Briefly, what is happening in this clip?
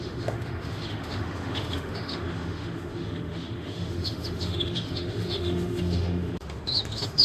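Baby chicks peeping: many short, high cheeps in quick succession, several birds calling over one another, with a low steady rumble underneath.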